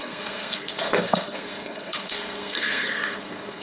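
A few small sharp clicks and knocks of switches and handling as the room light goes off and a black light comes on, the sharpest about two seconds in, followed by a short rustle.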